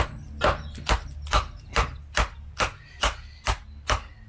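Batoning: a wooden baton knocking steadily on the spine of a Real Steel Bushcraft III knife, about two strikes a second, driving the blade down through a piece of wood to split it.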